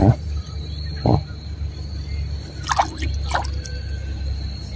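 Four small plops at the water's surface, spread over a few seconds, from chum pellets or feeding fish in a pond.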